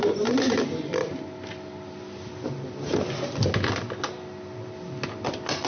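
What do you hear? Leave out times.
Hands handling the plastic underside of a Roborock S5 Max robot vacuum and fitting its side brush back onto the hub: scattered light clicks and plastic knocks.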